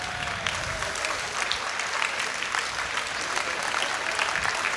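A large audience applauding, many hands clapping at once.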